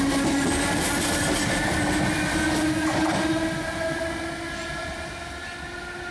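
Two-car DART 8100-class electric multiple unit pulling away along the track. Its steady motor whine and wheel-on-rail noise fade steadily as it recedes, with a single clack about three seconds in.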